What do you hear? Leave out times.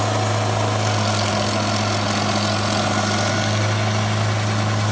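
Engine of a heavy wood-processing machine running steadily at a constant pitch.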